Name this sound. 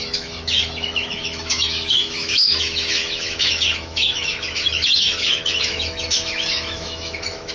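finches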